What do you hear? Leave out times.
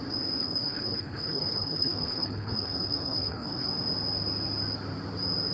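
Crickets trilling.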